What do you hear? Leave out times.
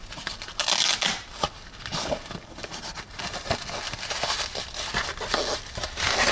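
Plastic packaging bag being handled and opened.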